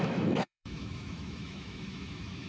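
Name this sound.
city traffic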